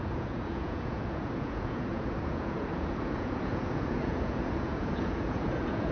Schlosshof, Wind, Verkehr im Rücken, Menschen die Lachen, Menschen die Vorbeigehen, Urban